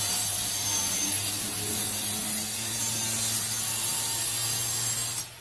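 Steady rasping, scraping noise of a tool or abrasive working along the seam of an EPS sandwich wall panel, with a low hum beneath it; it stops abruptly about five seconds in.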